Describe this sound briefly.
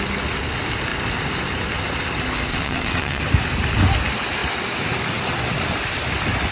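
Water from a rock fountain splashing steadily into its pool, a continuous rushing noise, with a few short low thumps on the microphone.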